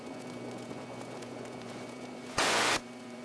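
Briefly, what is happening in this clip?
Slow Stick RC plane's electric motor and propeller heard on board at a steady speed: a steady low hum under a hiss of radio static.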